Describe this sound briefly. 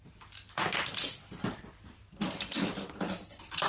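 Small toy cars rolling and rattling down a long segmented plastic track, one run after another.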